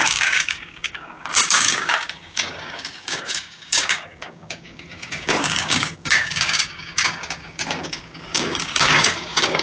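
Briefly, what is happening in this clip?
GraviTrax marble run in action: steel marbles rolling along plastic rails and dropping through the plastic track pieces, making irregular clicks, clacks and short rattles with brief pauses between them.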